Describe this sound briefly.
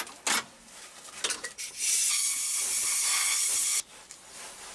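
Clicks and knocks of metal parts being handled at a lathe.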